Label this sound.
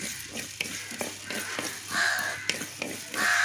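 crow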